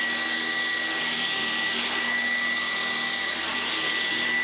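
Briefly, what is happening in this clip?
Sanitaire SC886 commercial upright vacuum running steadily with a high motor whine, picking up cat litter from carpet.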